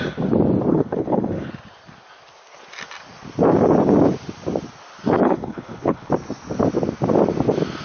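Wind gusting over the camera microphone, coming and going in uneven surges. There is a lull of near quiet about one and a half seconds in, then the gusts pick up again.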